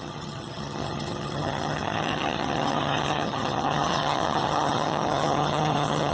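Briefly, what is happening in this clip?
Metro train running along an open surface track and passing close below.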